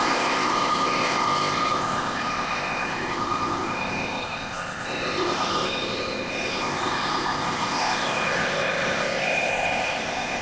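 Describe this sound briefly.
Corded electric leaf blower running steadily, a constant high motor whine over the rush of air, as it blows fallen maple seeds off the roof shingles.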